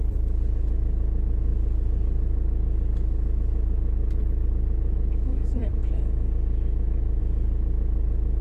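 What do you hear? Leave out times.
Car engine idling, a steady low rumble heard inside the cabin while the car stands still.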